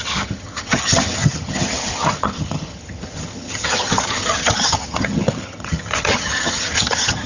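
A large picture book handled by hand: the cover is opened and the pages are turned, with paper rustling and sliding and irregular light taps and clicks as the pages are pressed flat.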